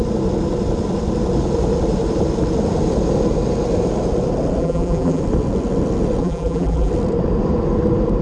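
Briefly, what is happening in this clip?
Wind rushing over a bicycle-mounted camera on a road descent: a loud, steady rumble that never lets up.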